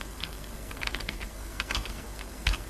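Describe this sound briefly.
Typing on a computer keyboard: several short bursts of quick keystroke clicks.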